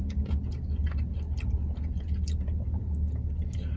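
A person chewing a cold, hard French fry: small, irregular crunching clicks from the mouth, over a steady low hum.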